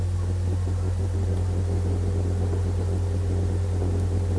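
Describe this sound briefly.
Steady low hum with no change in pitch or level: the background noise of the recording setup.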